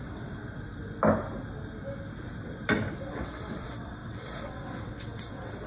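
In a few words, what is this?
saucepan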